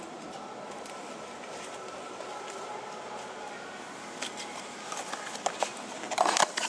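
Steady background hum, then from about four and a half seconds in scattered clicks that thicken near the end into loud, irregular crinkling and clicking: a small cardboard mystery box and its plastic-wrapped prize being handled and opened.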